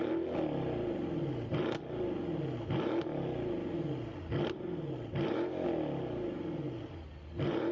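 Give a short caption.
Mercedes-AMG S63 Coupe's 5.5-litre twin-turbo V8 revved in short blips while standing still. It is heard first through the stock exhaust.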